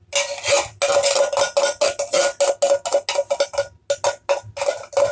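Metal spoon scraping and knocking inside an emptied tin can of tomato soup, a quick run of short strokes, several a second, each making the can ring with a clanking tone.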